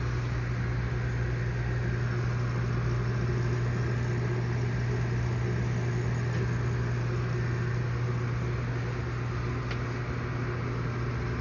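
Steady low hum with a hiss over it from the quarantine room's aquarium equipment running, such as pumps and circulation gear.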